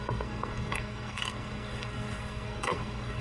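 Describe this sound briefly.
Scattered light clicks and taps of a small screwdriver and a compact fishing reel's frame and trim parts being handled on a workbench.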